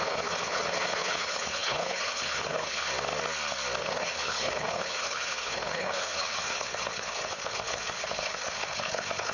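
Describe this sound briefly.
Two-stroke motorized-bicycle engine, fitted with a pull start and started on starting fluid because it has no choke.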